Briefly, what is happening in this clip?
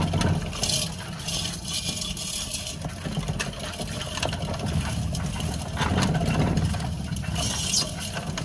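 Plastic saucer-type hamster wheel spinning with a low rumble that swells and eases as several Djungarian hamsters run on it, with intermittent scratchy rustling.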